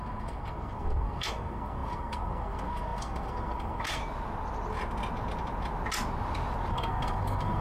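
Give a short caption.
Hand caulking gun clicking as its trigger is squeezed and released to push blobs of adhesive out of the cartridge.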